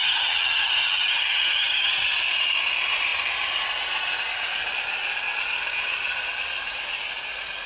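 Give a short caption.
OO gauge Hornby Class 50 model diesel train with a Howes DCC sound chip running along garden track: a steady mechanical rattle of the train and its sound-chip engine.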